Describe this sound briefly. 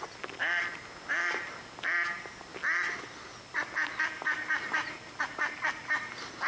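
Mother duck quacking over and over as she leads her ducklings, in single quacks and quick runs of four or five.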